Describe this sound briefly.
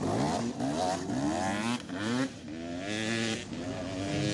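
Dirt bike engines revving up and down as several enduro bikes accelerate past close by, their pitch rising and falling again and again without a break.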